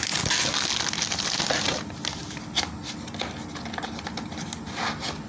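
Clear plastic bag crinkling as hands open it and pull out accessories. It is loudest for the first two seconds, then turns to quieter rustling with scattered small clicks.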